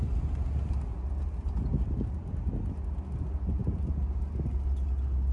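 Inside the cabin of a Pontiac Trans Am cruising at high speed: a steady low drone from its 301 V8 with road and wind noise, and some uneven low surges between about one and a half and four and a half seconds in.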